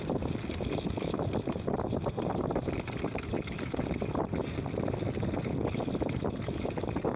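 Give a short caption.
Wind noise on the microphone of a camera riding on a moving bicycle.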